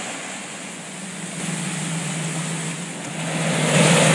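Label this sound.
water turbine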